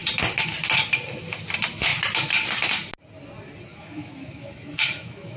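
Panch phoron seeds crackling and popping in hot oil in a kadai: rapid, irregular sharp pops, several a second. The sound cuts off abruptly about two and a half seconds in, with one more loud pop near the end.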